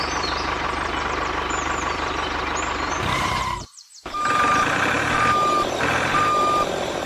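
A truck engine runs steadily, then after a short break a reversing alarm beeps about once a second over the engine.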